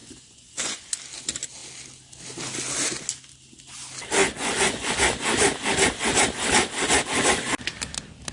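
Wood fire crackling and popping: scattered sharp pops at first, then a denser, louder crackle from about halfway in.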